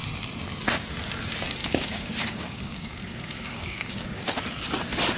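Campfire of dry sticks and branches burning, a steady rush of flame with sharp crackles and pops every second or so, a cluster of louder pops near the end.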